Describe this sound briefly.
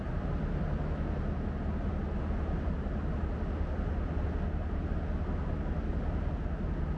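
Steady, loud drone of a standing passenger train, its power van's diesel generator running, with a constant low hum.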